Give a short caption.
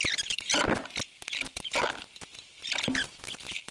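Click-type torque wrench ratcheting and clicking as the head-stud nuts on a small-block Ford cylinder head are tightened one after another: rapid, irregular metallic clicks throughout. Each sharper click of the wrench marks the set torque (the first 35 ft-lb step) being reached.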